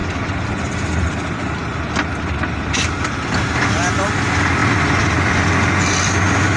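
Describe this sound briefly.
Engine and road noise heard from inside a moving vehicle.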